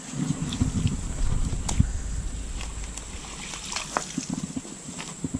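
Cast net being hauled out of a river onto the bank: water sloshing and streaming off the mesh, with a few sharp clicks and taps. The splashy rumble is loudest about one and a half seconds in and then eases off.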